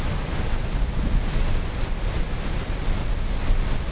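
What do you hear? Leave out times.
Flood release from Oahe Dam at about 130,000 cfs rushing and churning into white water and spray: a loud, steady wash of water noise with a strong low rumble.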